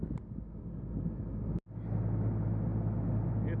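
Wind rushing across the microphone with a few sharp clicks. About two seconds in, the sound cuts out abruptly and is replaced by the steady low hum of a logging machine's diesel engine running, heard from beside the machine.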